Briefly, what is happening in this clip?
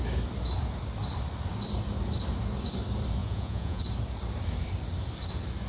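Hunter Original ceiling fan's oil-bath motor running at the lowest setting of a variable speed control.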